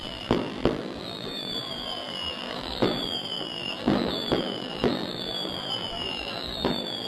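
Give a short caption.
Fireworks.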